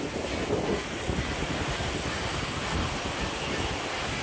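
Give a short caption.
Ocean surf breaking and washing up the beach, with wind buffeting the microphone in uneven low rumbles.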